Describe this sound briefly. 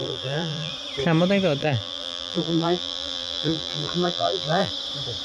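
Steady, shrill chorus of jungle insects, one high continuous tone.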